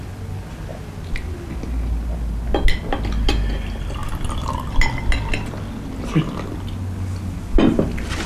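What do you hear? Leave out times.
Metal cutlery clinking and scraping against china plates.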